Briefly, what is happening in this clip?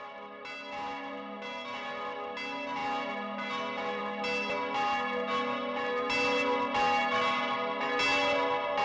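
Church bells ringing in a full peal.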